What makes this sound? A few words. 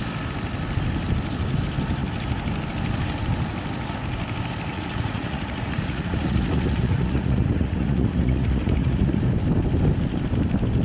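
tractor engine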